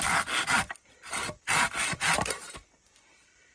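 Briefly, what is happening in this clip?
Hand saw cutting through wood in quick, rhythmic back-and-forth strokes.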